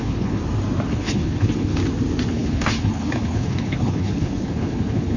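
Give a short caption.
Steady low hum of a stationary Vande Bharat Express chair-car coach's air-conditioning.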